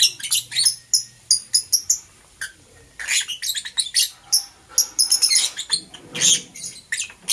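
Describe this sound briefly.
Lovebird chirping.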